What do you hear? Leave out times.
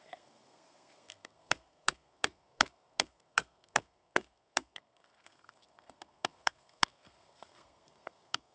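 A knife blade chopping into a dry stick of wood resting on a log.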